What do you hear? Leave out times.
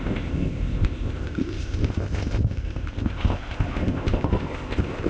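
Wind buffeting the microphone of a mountain biker's camera while riding dirt singletrack, with the bike's tyres and frame rattling and clicking over bumps in the trail.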